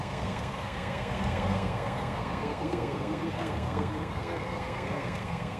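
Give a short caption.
Slow city traffic heard from inside a car: minibus and car engines running with a steady low rumble.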